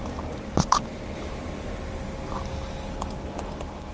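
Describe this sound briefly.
Light, scattered taps of a stylus on a tablet screen during handwriting.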